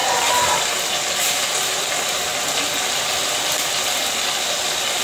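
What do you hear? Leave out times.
Potatoes and spinach sizzling in oil inside a clay pot (matka) on a gas flame: a faint, steady, even hiss.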